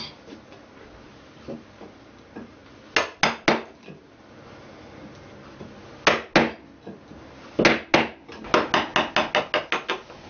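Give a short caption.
Mallet blows on a chisel chopping waste out of a hinge joint in maple.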